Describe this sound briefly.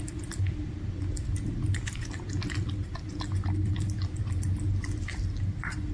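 A tuxedo cat chewing treats.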